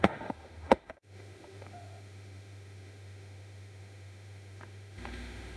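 Two sharp knocks from the handheld phone being handled, then a steady low hum in a small room that gets a little louder near the end.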